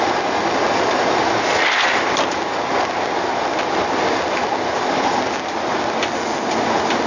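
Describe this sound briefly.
Steady rumble of a high-speed passenger train at speed, heard from inside the carriage.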